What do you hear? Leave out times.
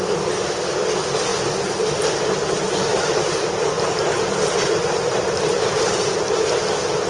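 Kominato Railway KiHa 200 diesel railcar running steadily along the line, heard from inside the front of the car: a constant engine drone under the run of the wheels on the rails.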